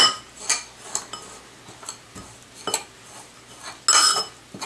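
Metal spoon stirring a dry mix of ground flax seeds, Parmesan and baking powder in a bowl, knocking against the bowl in irregular clinks. The loudest ringing clinks come right at the start and about four seconds in.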